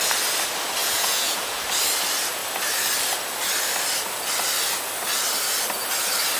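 Aerosol can of clear spray sealer spraying onto a paper map: a continuous hiss that swells and eases about once a second as the can sweeps back and forth.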